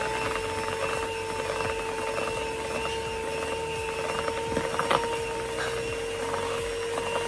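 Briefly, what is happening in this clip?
Electric hand mixer whirring as its beaters whip egg whites in a plastic bowl while sugar is added, with light ticks of the beaters against the bowl.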